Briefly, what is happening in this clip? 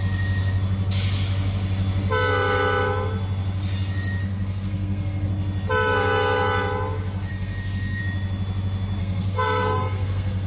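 Steady low rumble of a loaded freight train running alongside.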